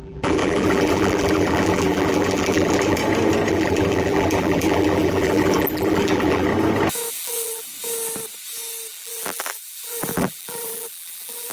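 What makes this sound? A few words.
angle grinder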